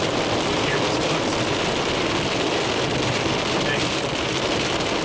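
Rain beating steadily on a car's windshield and roof, heard from inside the moving car, with tyre and wind noise underneath.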